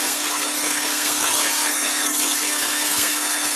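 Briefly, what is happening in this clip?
Flow abrasive waterjet cutting through rock: a steady, loud hiss of the high-pressure jet and spraying water, with a steady hum underneath.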